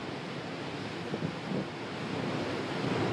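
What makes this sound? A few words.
storm wind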